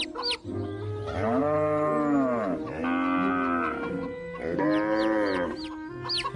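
Farm-animal sounds: three drawn-out cow moos one after another in the middle, with rapid high chirping before and after them.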